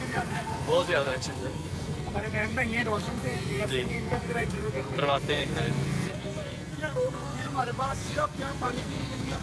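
Several people talking at once, indistinct, over the steady rumble of busy street traffic with motorcycles and auto-rickshaws.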